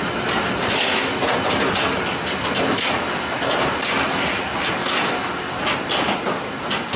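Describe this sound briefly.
Freight train of empty container flat wagons rolling past.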